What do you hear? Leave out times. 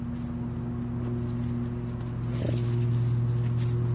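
Carolina Dogs digging: paws scratching and scraping at loose soil in short, irregular strokes, over a steady low hum.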